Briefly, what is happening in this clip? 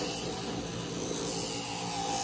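Electric sheep-shearing handpiece running steadily as its cutter shears the fleece off a ram.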